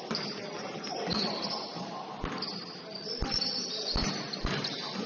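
A basketball bouncing on the court floor several times, mostly in the second half. Short high squeaks of sneakers on the court sound among the bounces.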